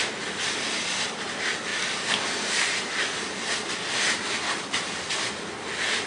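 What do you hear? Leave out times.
A paper towel wiping over oiled skin of an underarm, taking off leftover wax after waxing. It makes a series of soft, irregular rustling strokes.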